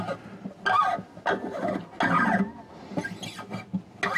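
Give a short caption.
Fingers pulling and rubbing along new strings on a Seagull S6 acoustic guitar to stretch them in. This makes a series of short squeaky scrapes, about seven in all, at irregular intervals.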